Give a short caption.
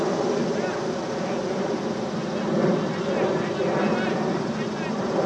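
Several men's voices talking and calling out at a distance across an open field, over a steady background hiss.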